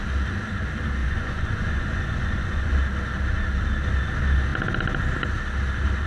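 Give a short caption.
Motorcycle under way: engine running with a steady low rumble, mixed with wind and road noise on the camera's microphone.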